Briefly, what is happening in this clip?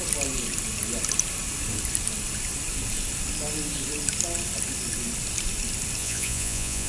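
Tall rainstick standing upright, its filling trickling down inside in a faint, steady patter of fine ticks, like light rain.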